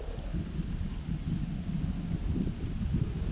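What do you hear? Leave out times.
Wind buffeting an action camera's microphone: an uneven, gusty low rumble over a steady fainter hiss.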